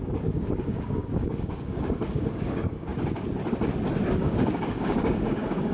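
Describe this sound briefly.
PATCO Speedline train of Budd-built stainless-steel rapid-transit cars running past the platform and pulling away.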